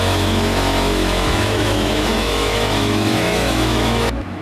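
Bench grinder running with a buffing wheel, a metal hammer head pressed against the spinning wheel to polish it. The sound cuts off suddenly near the end.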